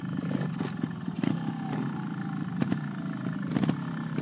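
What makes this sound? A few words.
motorcycle engine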